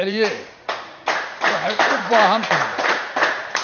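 Several people clapping in applause, starting about half a second in, while a man keeps speaking underneath.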